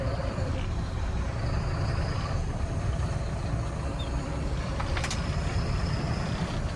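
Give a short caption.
Truck engine running steadily, with two brief sharp clicks.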